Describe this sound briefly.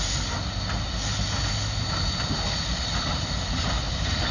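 Ol49 steam locomotive running past, hissing steam over a steady low rumble.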